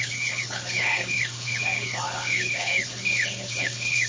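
Peachick peeping repeatedly, short calls that rise briefly then fall, about two to three a second.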